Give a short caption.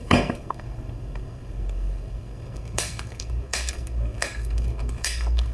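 Diagonal side cutters snipping off the excess component leads on a freshly soldered LED chaser circuit board, each cut a sharp click. About two dozen snips come one at a time at irregular intervals, with faint handling noise between them.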